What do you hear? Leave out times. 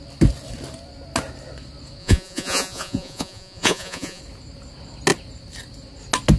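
Machete chopping into cassava stalks and roots.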